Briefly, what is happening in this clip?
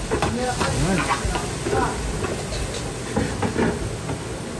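Chopped garlic and herbs sizzling in hot oil in a pot.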